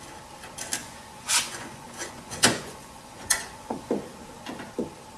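Phillips screwdriver backing out the screws of the headlight's plastic retaining trim: a string of light, irregular clicks and small knocks as the bit seats in and turns the screw heads and taps the trim.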